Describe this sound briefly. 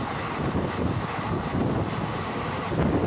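Steady rumble and rattle of a moving vehicle, heard from inside while it travels.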